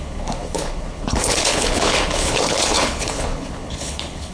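Plastic bags crinkling and rustling as hands rummage through plastic packaging, for about a second and a half around the middle, with a few small clicks of handling.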